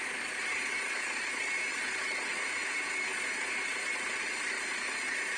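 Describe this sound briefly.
Truck-mounted borewell drilling rig running steadily while it drills, with compressed air blasting rock dust up out of the bore. The noise is loud and unchanging throughout.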